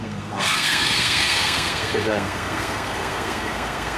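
Honda MSX125's single-cylinder four-stroke engine started from the alarm's remote-start function. It catches about half a second in and keeps running.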